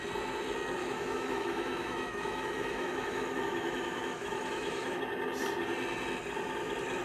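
Small electric turret-traverse motor and plastic gearbox of a 1/35-scale RC ZTZ-99A tank, whirring steadily as the turret turns.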